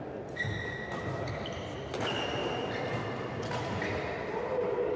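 Several sharp hits of badminton rackets on a shuttlecock during a rally, each followed by a brief high ring, in an echoing sports hall.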